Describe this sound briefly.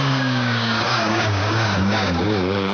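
A first-generation Renault Clio's engine revs hard and drops back again and again as the car accelerates, brakes and shifts through a slalom course.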